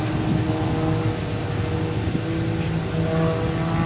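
Aerobatic airplane's engine droning steadily overhead, its drone gaining overtones near the end.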